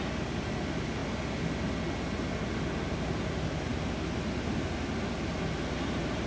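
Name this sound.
machinery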